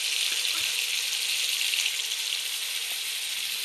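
Marinated chicken tikka pieces frying in a mix of butter and oil over a medium-high flame, a steady sizzle.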